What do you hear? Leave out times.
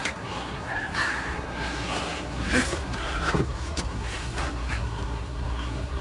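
Close kissing and breathing, with short gasps and wet lip sounds.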